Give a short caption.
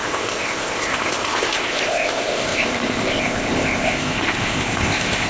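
Penguins' feet slapping and clicking on a wet concrete floor, a few sharp taps scattered through, with a rockhopper penguin hopping, over a faint steady background hum and faint voices.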